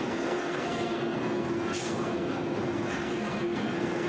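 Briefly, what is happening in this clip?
Steel wheels of double-stack intermodal well cars rolling over the rails as a freight train passes close by: a steady, loud rolling noise with a constant tone running through it and a few sharp clicks.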